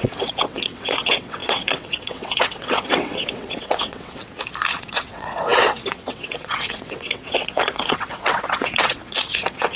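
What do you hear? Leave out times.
Close-miked eating sounds: a person slurping up stir-fried instant ramen and udon noodles and chewing with wet mouth clicks.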